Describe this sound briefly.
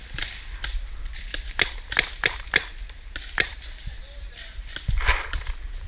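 Paintball markers firing on the field: sharp pops at irregular intervals, sometimes several in quick succession.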